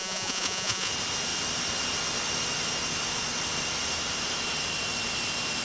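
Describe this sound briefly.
Quarter-inch air ratchet with a screwdriver bit running steadily, a loud hiss of air with a high whine.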